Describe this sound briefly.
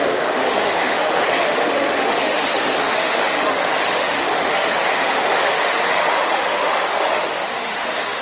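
WAP-7 electric locomotive sounding two long horn blasts as it approaches.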